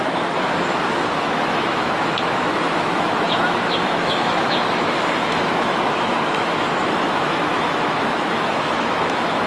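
Steady open-air background noise, an even hiss with no clear single source, with one short click about two seconds in and then four quick faint high chirps around three and a half seconds in.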